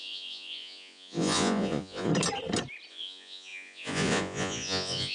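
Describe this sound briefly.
Small birds chirping, broken by three short bursts of scraping and clicking from small plastic pipe parts being handled and fitted together.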